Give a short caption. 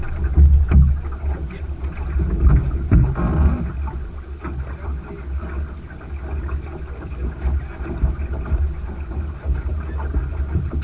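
A Thistle sailing dinghy under way: water rushing along the hull and wind buffeting the microphone in a constant low rumble, with occasional clicks and knocks of rigging and gear.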